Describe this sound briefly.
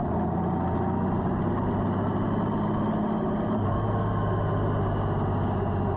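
Honda Gold Wing DCT's flat-six engine running under way, its pitch rising and falling several times as the speed changes, over steady wind and road noise.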